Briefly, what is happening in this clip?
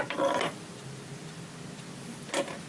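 Pencil marking a piece of card and a steel rule being handled and laid on a wooden workbench: faint scratching with a few sharp taps and clicks.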